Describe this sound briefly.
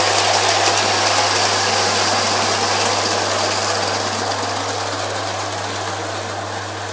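Electric O gauge tinplate model train, two Britannia locomotives double-heading, running on three-rail metal track: a steady rattling rumble of motors and wheels with a constant low hum.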